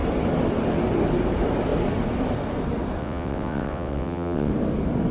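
Yellow Berlin U-Bahn train running past close by and pulling out of the station, a steady rumble that eases off a little about halfway through.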